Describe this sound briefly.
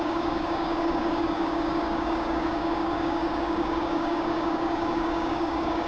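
Monarch engine lathe running with a turning tool taking a cut on a spinning 1045 steel roller.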